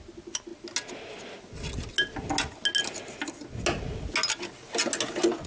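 Steel tools clicking and clinking against the timing-belt tensioner roller of a VAZ 8-valve engine as the roller is levered tight with drill bits in its holes and its nut is done up with a ring spanner. The clicks are sharp and irregular, about a dozen, some with a brief metallic ring, over dull handling knocks.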